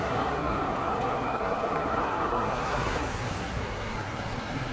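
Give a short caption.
Trams and cars passing on a city street: steady traffic noise.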